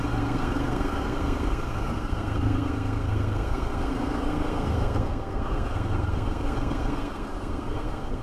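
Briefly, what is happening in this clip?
Royal Enfield Himalayan's single-cylinder engine running at a steady road pace, its note rising and falling slightly as the bike rides along.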